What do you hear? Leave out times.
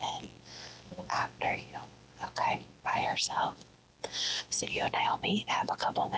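A woman whispering softly and continuously.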